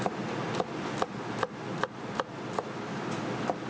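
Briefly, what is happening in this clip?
Chinese cleaver chopping green beans on a wooden cutting board.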